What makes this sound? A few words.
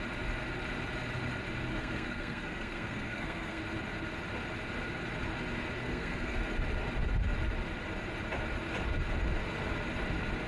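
cable car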